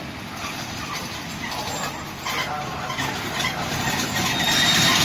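MÁV V43 (class 431) 'Szili' electric locomotive running light, passing close by, its wheels rolling and clattering on the rails. The sound grows louder toward the end, where a high, thin squeal of the wheels comes in as it passes nearest.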